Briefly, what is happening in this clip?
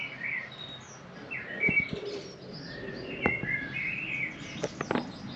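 Small birds chirping: many short, high, quick chirps and twitters throughout.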